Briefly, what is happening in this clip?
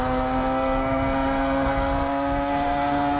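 Motorcycle engine running hard at highway speed, its pitch slowly climbing.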